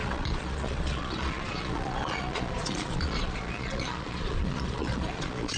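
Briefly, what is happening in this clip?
Two people eating spicy chowmein and momos quickly: noodles slurped and chewed, with metal forks and spoons clicking against the plates.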